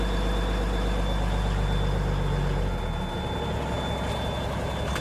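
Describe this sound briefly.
Cummins NHC 250 14-litre six-cylinder diesel of an M923 5-ton military truck, heard from inside the cab as it pulls forward.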